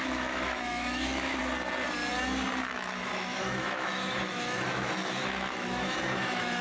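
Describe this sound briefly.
Miniature Aircraft Stratus RC helicopter flying 3D aerobatics: its motor and rotor whine climbs and falls in pitch over and over as the head speed and blade load change through the manoeuvres.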